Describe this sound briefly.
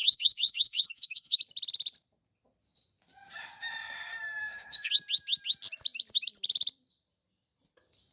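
European goldfinch singing: about six phrases of rapid, rattling trilled twitter.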